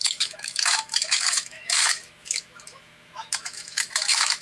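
Trading card pack wrapper being torn open and the cards handled, in quick crackly bursts of crinkling and rustling. There is a short pause a little past halfway.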